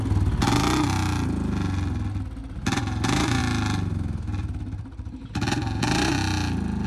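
Royal Enfield Bullet BS6 single-cylinder engine blipped three times, about three seconds apart. Each rev starts with a sharp crack from the exhaust. These are forced backfire pops ('patakas'), made by flicking a switch spliced into the bike's wiring while revving.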